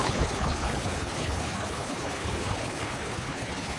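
Rushing white water of a mountain creek cascading over rocks: a steady hiss that eases a little.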